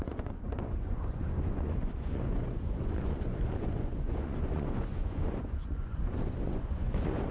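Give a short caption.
Loud wind buffeting a chin-mounted action camera's microphone during a mountain bike descent, mixed with tyres rolling on loose dirt and frequent short knocks and rattles from the bike over bumps.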